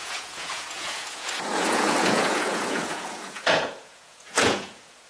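Soft footsteps and rustling, then a rush of noise swelling over about two seconds, ending in two sharp, loud door clacks about a second apart.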